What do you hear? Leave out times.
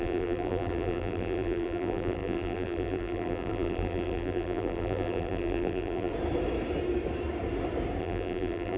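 Freight train of tank cars rolling past at close range: a continuous rumble of steel wheels on the rails with a steady hum running through it.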